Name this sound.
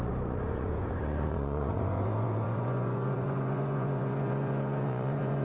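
motorcycle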